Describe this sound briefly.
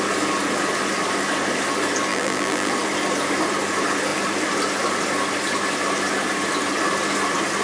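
Steady running-water sound of aquarium filtration and circulation, with a faint constant hum underneath.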